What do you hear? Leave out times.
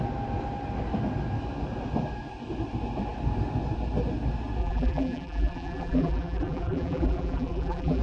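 Eidan 8000 series electric commuter train running, a steady rumble of wheels on the rails.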